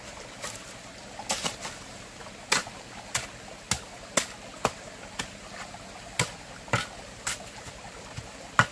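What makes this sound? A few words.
knocking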